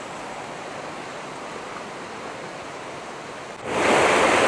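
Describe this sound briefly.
Rushing stream water.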